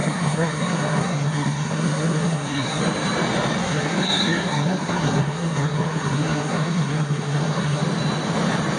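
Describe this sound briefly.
A new MBTA Red Line 1900-series subway train pulls into an underground station and runs along the platform. It makes a steady, loud rumble of wheels and traction motors over a low hum, with faint short high whines now and then.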